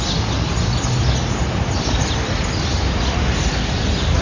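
Outdoor street ambience: a steady low rumble with faint, short chirps of small birds every second or so.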